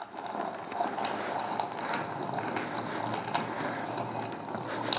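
Molten bronze pouring from a tilted crucible into a plaster mould: a steady rushing crackle dotted with many small ticks and clicks.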